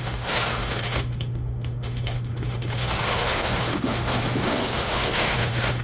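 Plastic poly mailer bag crinkling as a hand handles it and reaches inside, in two spells with a short lull between.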